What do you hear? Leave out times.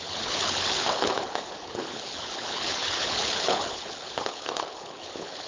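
Harbour fireworks display: repeated sharp bangs of bursting shells mixed with crackling.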